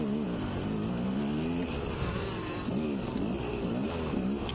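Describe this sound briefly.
Small youth dirt-bike engines revving up and down over and over as they ride a twisting trail, the pitch rising and falling with each blip of the throttle.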